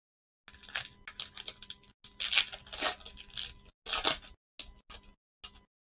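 A football trading card pack's wrapper being torn open and crinkled in the hands, a string of short tearing and rustling bursts, loudest about two and about three and a half seconds in.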